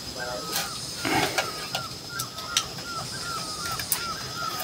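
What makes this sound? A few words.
bird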